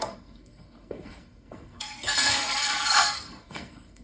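Small metal tin of furniture wax being handled and opened, with a sharp click and a few light metallic clicks from the lid and tin. About two seconds in, a cloth rag rubs for over a second, the loudest sound.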